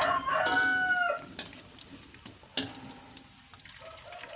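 A rooster crows once at the start, a call of about a second and a half. After it, hot oil sizzles softly in a wok, with a single metal clink of the frying strainer about three seconds in.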